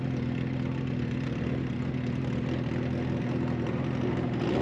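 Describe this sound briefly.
Suzuki Hayabusa inline-four drag bikes idling at the starting line.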